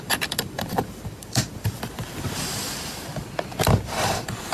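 Small clicks and taps of a USB-C tester board being pushed into a laptop's USB-C port, with one sharp click about one and a half seconds in and a duller knock a little before the end.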